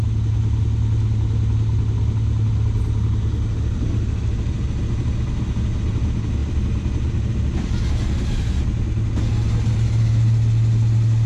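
Motorcycle engine idling steadily, with a short hiss about seven and a half seconds in.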